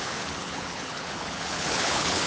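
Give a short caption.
Rushing water of a fast-flowing stream.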